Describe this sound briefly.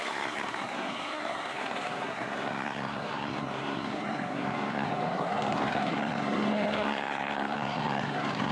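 Police helicopter hovering overhead with a steady low hum, over the noise of cars driving past on the road.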